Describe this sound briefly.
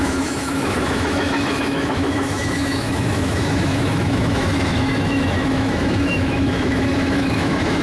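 Double-stack container freight train passing close by: the steady rumble and rattle of the loaded well cars' wheels running on the rails, with a steady low drone underneath.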